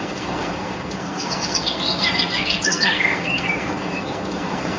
burg/wupper, steinweg: sesselbahn - the city, the country & me: under a supporting tower of a chairlift
rope of chairlift passes over the sheaves, singing bird (different height position)
the city, the country & me: may 6, 2011
Solingen, Germany, 6 May 2011, ~12:00